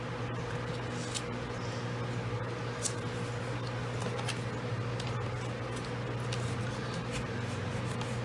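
Paper being folded and creased flat by hand, heard as scattered soft rustles, rubs and light taps over a steady low hum.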